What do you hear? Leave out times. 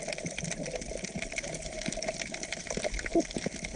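Water heard through a submerged camera: a muffled, wavering churning and bubbling, with many small clicks throughout.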